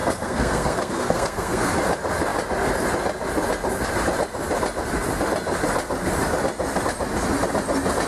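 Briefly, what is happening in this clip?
VL11M electric locomotive approaching with a steady hum that grows louder.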